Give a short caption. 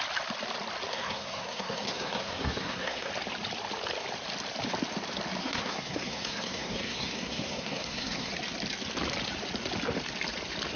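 Rainwater running and trickling down a rocky trail bed as a steady wash of water, with scattered sharp taps at irregular moments.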